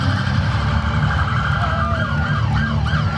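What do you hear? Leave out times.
Police vehicle sirens switching between a slow rising-and-falling wail and a fast yelp, over a steady low rumble.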